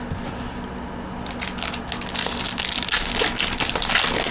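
The plastic foil wrapper of a 2023 Panini Prizm Football retail pack crinkling as it is torn open by gloved hands. It starts about one and a half seconds in and gets louder, with the sharpest crackles near the end.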